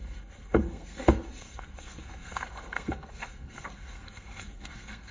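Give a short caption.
A book's paper dust jacket and a roll of clear plastic covering film being handled on a table: rustling and sliding with scattered sharp taps and knocks.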